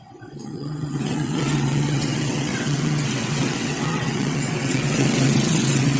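Road traffic: a motor vehicle's engine running close by, a steady low hum with road noise that swells up about half a second in and holds.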